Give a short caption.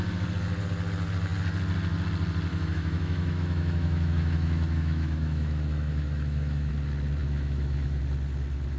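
The ultralight's Rotax 582 two-stroke engine driving a three-blade Warp Drive propeller in low flight.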